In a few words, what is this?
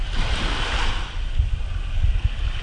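waves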